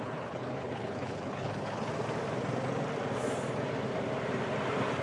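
Volvo FH16 truck's straight-six diesel engine running at low revs as the tractor unit pulls its trailer through a turn. It grows louder as the truck comes closer. A short hiss comes about midway.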